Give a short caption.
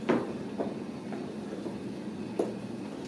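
Ragdoll kittens playing.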